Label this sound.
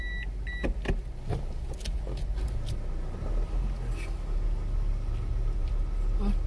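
reversing beeper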